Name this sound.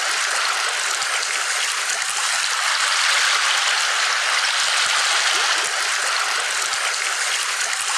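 running water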